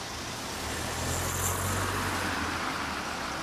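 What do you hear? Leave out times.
Road traffic.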